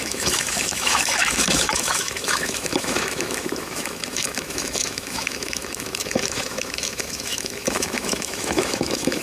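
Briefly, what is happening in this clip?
Muffled underwater water noise picked up through a GoPro's waterproof housing, with scattered sharp clicks and knocks.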